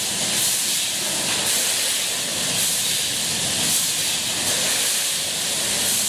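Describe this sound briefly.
Automatic bag-packaging line running: a multihead weigher feeding a vertical form-fill-seal quad-seal bagging machine. A constant air hiss is broken by repeated short puffs and knocks over a steady low hum.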